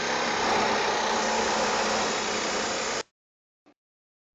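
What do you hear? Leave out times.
Hand-held power tool running continuously, loud and steady.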